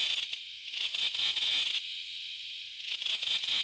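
Cicada calling: a loud, shrill buzz laced with rapid clicks. It eases slightly about halfway through, swells again, then cuts off suddenly.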